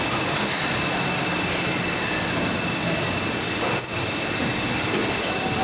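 Steady mechanical din of pad printing machines running in a robot-tended work cell, with a constant thin high whine. One sharp metallic click rings out about four seconds in.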